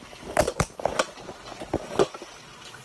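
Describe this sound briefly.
A spatula stirring salsa, milk and cheese chunks in a ceramic crock-pot insert, with a handful of sharp knocks of the spatula against the crock.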